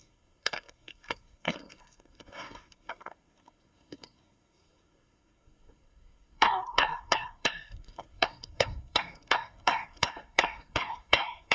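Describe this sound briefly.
Hammer driving a wooden peg through a hole in a steel dowel plate.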